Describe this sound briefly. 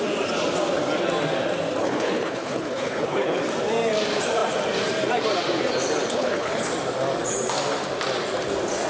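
Table tennis balls clicking off bats and tables in rapid, irregular ticks from several games at once, over a steady murmur of voices in the hall.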